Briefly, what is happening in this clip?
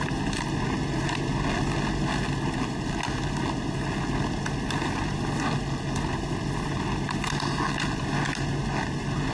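Steady low rumble with a few sharp clicks and knocks as things are handled in an open car boot.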